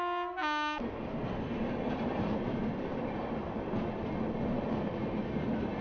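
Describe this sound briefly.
Indian Railways passenger train with red coaches passing close by.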